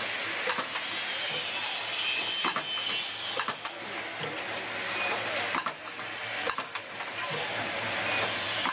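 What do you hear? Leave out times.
Automatic switch assembly machine running.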